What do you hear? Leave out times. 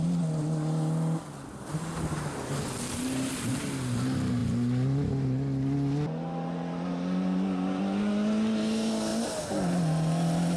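Peugeot 205 Rallye rally car engine revving hard on a gravel stage, the pitch climbing through each gear and dropping at the shifts, several times over, with hiss from the tyres and gravel.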